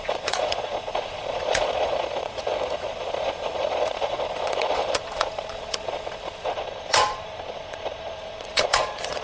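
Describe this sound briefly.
Mechanical piano-key transport buttons of a vintage radio cassette recorder clicking over a light, steady radio-static hiss. A few scattered clicks.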